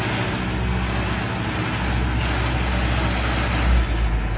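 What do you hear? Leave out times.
Heavy diesel engines of a Cat AP655D asphalt paver and the dump truck unloading into it, running with a deep low rumble.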